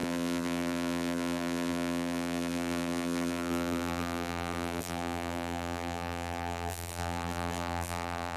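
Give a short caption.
Steyr 6x6 trial truck's diesel engine pulling under load at crawling speed.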